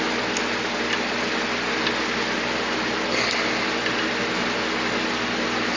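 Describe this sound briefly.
Electric motor of a 6-inch bench grinder running with a steady hum, spinning a polishing-wheel adapter on its shaft that runs a little wobbly.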